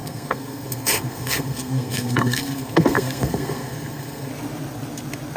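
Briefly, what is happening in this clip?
Wild honeybees buzzing in a steady swarm hum, with several sharp clicks and knocks over it.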